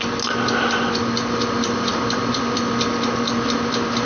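Steady fast ticking, about four ticks a second, over a low electrical hum, with a single computer mouse click about half a second in as a menu tab is selected.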